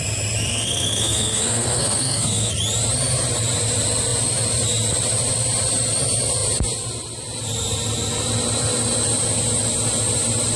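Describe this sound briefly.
Parrot AR.Drone 2.0 quadcopter's electric motors and propellers whining as it lifts off.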